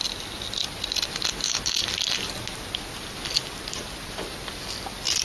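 Tap water splashing into a stainless-steel sink, cut off abruptly under half a second in. Then faint, sharp snips and clicks of kitchen scissors cutting a small freshwater fish open along its backbone.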